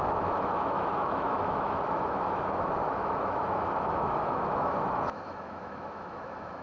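Steady road and engine noise of a camper driving at highway speed, heard from inside the cab. The noise drops suddenly and stays quieter a little over halfway through.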